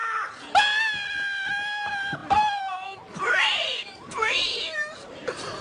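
A man screaming from brain freeze after chugging an icy cherry slushy: two long, held, high-pitched wails, the second higher, then shorter falling cries.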